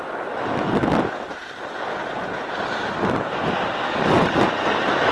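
Wind rushing over an action camera's microphone while sliding down a packed-snow ski slope, with the hiss of snow under the rider swelling and easing several times, loudest near the end.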